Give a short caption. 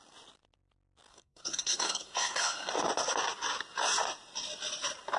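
Notebook paper pages being turned and handled, rustling and crinkling.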